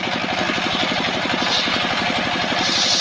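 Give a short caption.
Belt-driven circular sawmill ripping a sengon (albasia) log lengthwise: its engine runs steadily with a fast, even beat, while the blade cuts through the wood with a continuous loud rasp.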